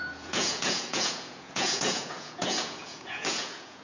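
Boxing gloves landing on a 550 lb heavy bag: about seven heavy punches in an uneven rhythm, each a sharp thud.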